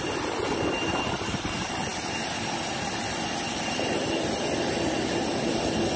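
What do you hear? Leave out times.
Steady jet-engine noise: a loud, even rush with a thin high whine running through it.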